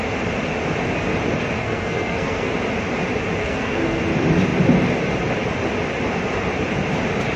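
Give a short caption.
Electric commuter train running along the track, heard from inside the driver's cab as a steady rumble.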